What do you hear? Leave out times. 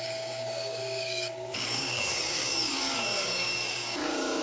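Power saw cutting a wooden mallet handle: the motor runs steadily and its pitch sags while the blade is in the wood, recovering between cuts.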